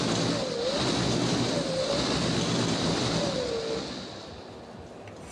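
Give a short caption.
A 250 W electric-scooter motor spinning a set of test rotor blades, its electric whine stepping up in pitch several times as the speed is raised, with a growing rush of noise from the spinning blades.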